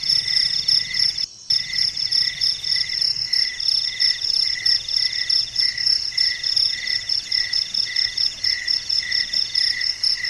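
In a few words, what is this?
insects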